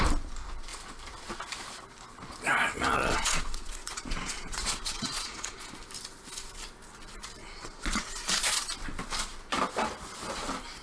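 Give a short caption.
Trading-card box and pack being torn open and the cards handled on a wooden table: intermittent tearing and crinkling rustles with scattered light taps and clicks.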